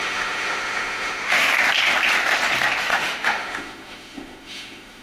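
Audience applauding. The clapping swells a little under one and a half seconds in, then dies away to quiet near the end.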